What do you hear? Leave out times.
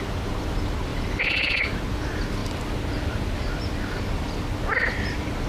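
Frogs croaking.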